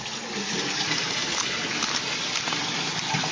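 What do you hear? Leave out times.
Water running from a bathtub tap into a full tub.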